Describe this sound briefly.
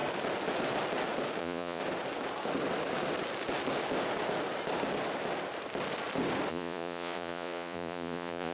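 Fireworks going off in a dense, continuous crackle of rapid bangs, with a few short lulls.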